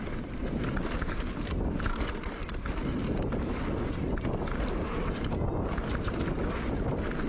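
Mountain bike rolling fast down a dirt singletrack: wind rushing over the microphone and tyres running on the dirt, with a steady run of small clicks and rattles from the bike over the bumps.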